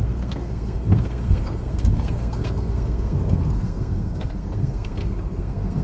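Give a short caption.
Inside the cabin of a 1997 Honda CR-V driving on a rutted dirt road: steady engine and tyre rumble with scattered clicks and knocks from the rough surface.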